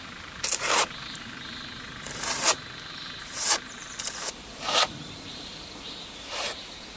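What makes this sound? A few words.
palette knife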